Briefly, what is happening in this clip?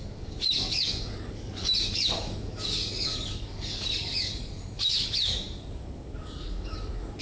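Birds calling.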